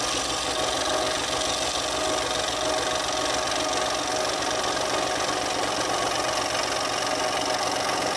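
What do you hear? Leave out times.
Benchtop scroll saw with a thin spiral blade, running steadily and cutting through a wooden board as it is pushed sideways and back without turning the wood. A continuous motor hum with a fast reciprocating chatter.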